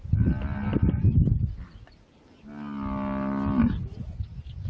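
African buffalo bellowing in distress as hyenas attack it, calling for help from its herd. Two long moaning bellows: a rougher one about half a second in, and a longer, steadier one about two and a half seconds in that drops in pitch at the end.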